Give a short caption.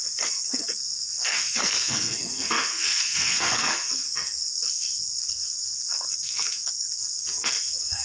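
A steady, high-pitched insect chorus, with scattered rustling, scraping and knocks as a long harvesting pole is worked among the oil palm's fronds.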